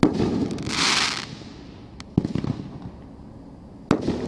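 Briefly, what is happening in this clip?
A 500-gram consumer firework cake firing two shots. Each shot is a sharp bang.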